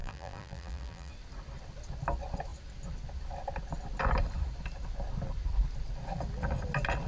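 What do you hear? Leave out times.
Irregular knocks, clicks and rustling from a caught sunfish being unhooked and handled in a kayak, with bumps against the hull. The handling is busiest in short spells.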